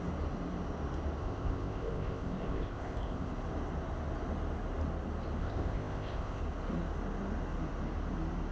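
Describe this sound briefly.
New York City subway train running at speed, heard from inside the car: a steady rumble with a faint steady whine above it.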